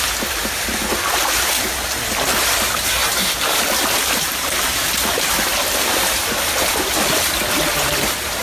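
Several people wading through a shallow, flowing stream: water splashing and sloshing irregularly around their legs at each step, over the steady rush of the current.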